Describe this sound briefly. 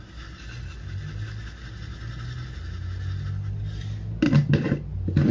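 Kitchen handling clatter.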